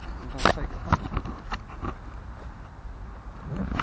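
Hard pieces of collected litter knocking together as they are packed into a bag. There are three sharp knocks in the first second or so, then a few lighter taps.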